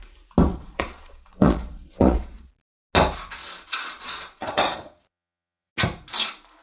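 A barber's tools being handled and set down: a series of sharp knocks and light clinks, with a longer scratchy noise around the middle.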